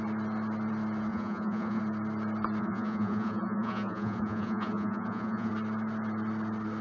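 Sea-Doo boat's engine running at a steady speed, a low even hum that shifts slightly in pitch near the end. A single sharp click about two and a half seconds in.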